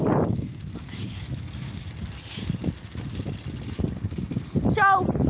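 Wind rumbling irregularly on a handheld phone's microphone while riding a bicycle, with a boy's voice breaking in near the end.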